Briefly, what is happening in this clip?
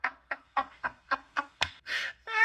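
A man laughing.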